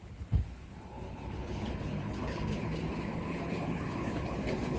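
A single thump, then a steady machine rumble with a faint high whine that builds up about a second in.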